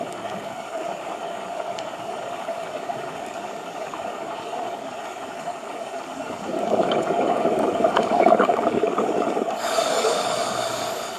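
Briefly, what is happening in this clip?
Scuba diver breathing through a regulator underwater.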